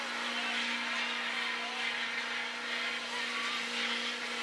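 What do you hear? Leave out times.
Chevy mega truck on 35.5-inch tractor tires grinding through deep mud, its engine held at steady high revs with an unchanging tone.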